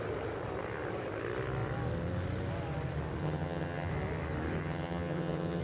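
A pack of motocross bikes racing through sand, many engines revving and dropping at once in overlapping, wavering pitches.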